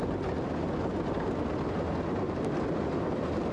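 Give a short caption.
Cut-off sheet-metal pickup cab roof dragged upside down over a gravel road on straps behind a pickup.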